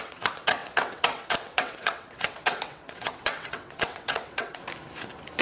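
A deck of tarot cards being shuffled by hand: a quick, irregular run of card clicks and slaps, about four or five a second.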